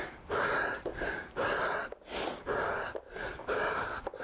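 A man breathing hard and fast through his mouth, panting about twice a second, winded from a long set of bodyweight squats.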